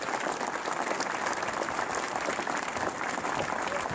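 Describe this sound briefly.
A large crowd applauding.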